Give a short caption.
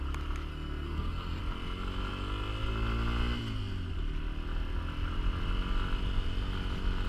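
Dual-sport motorcycle engine running under way, its pitch rising and falling several times as the rider works the throttle and gears. A few sharp ticks cut through the engine.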